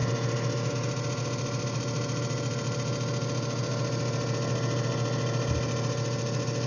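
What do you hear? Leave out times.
JFJ Easy Pro disc repair machine running its two-minute repair cycle: the motor turning the disc gives a steady hum with a constant whine over it.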